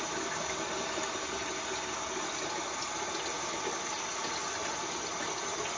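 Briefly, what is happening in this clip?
Water flowing through a plumbing pipe: a steady, unbroken rushing hiss with a faint hum in it.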